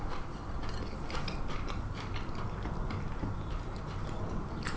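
A person chewing a mouthful of cracker and cheese, with irregular small crunches.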